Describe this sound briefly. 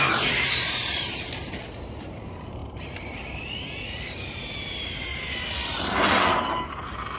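A car engine pulling up through the revs as it accelerates away in the distance.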